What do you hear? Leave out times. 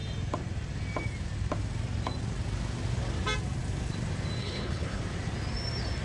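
Steady street traffic rumble from passing cars and motorbikes.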